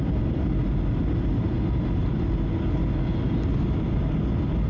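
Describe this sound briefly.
Cabin sound of a Boeing 737-800 landing, heard over the wing: steady engine whine on short final.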